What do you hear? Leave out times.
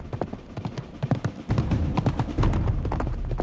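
A horse galloping on a dirt track, its hoofbeats a rapid uneven patter.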